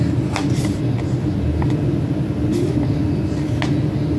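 Paper sticker sheet crackling in the hands as a sticker is peeled off, with about four short sharp crinkles, over a steady low hum.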